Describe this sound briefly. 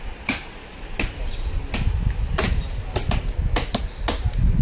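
Machete chopping at a sugar palm.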